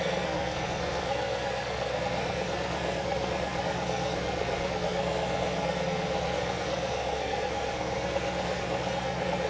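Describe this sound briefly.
1997 Chevrolet Camaro Z28's 5.7-litre LT1 V8 through its stock exhaust.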